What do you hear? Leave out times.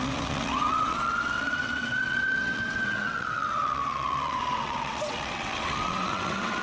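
Fire truck diesel engines running as the apparatus pull out.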